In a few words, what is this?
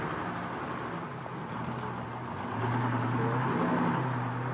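bus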